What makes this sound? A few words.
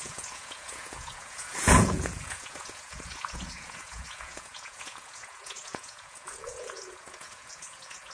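frying onions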